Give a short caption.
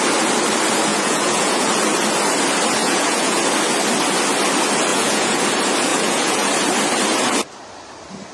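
Steady rush of a muddy flash-flood torrent pouring through the streets, an even hissing noise.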